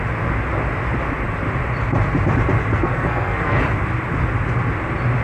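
Train running on the track with a steady rumble. A short run of clattering knocks comes about one and a half seconds in.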